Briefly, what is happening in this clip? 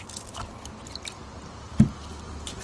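Onions being peeled by hand in a wooden bowl of water: the papery skins crackle and tear, with water sloshing and scattered sharp clicks.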